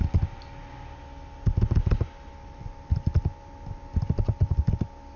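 Computer keyboard typing in short runs of quick keystrokes with pauses between them, over a faint steady hum.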